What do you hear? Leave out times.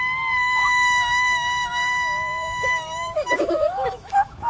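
A green leaf held against the lips and blown as a whistle: a short lower note.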